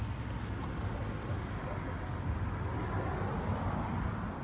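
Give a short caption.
Road traffic noise.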